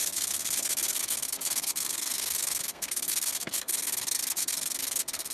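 Compressed-air paint spray gun hissing as it sprays leather colourant onto a car seat, the trigger let go for a few brief moments.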